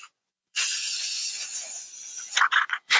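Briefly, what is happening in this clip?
Aerosol spray paint can spraying in a series of bursts.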